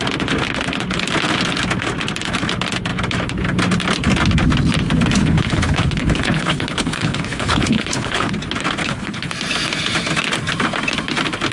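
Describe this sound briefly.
Rain falling on a vehicle's windshield and roof, heard from inside the cab as a dense, steady crackle of drops.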